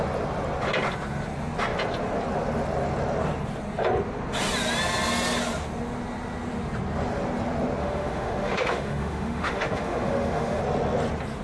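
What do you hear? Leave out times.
Cat 538 forestry machine running steadily while its TreeKing processor head cycles hydraulically through its strokes.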